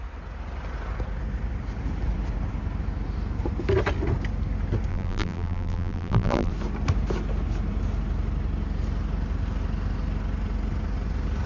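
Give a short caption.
Nissan Elgrand's 3.0 L diesel engine idling with a steady low rumble, heard from inside the van.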